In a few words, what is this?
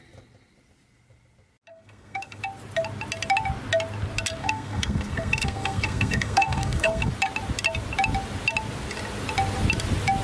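water tap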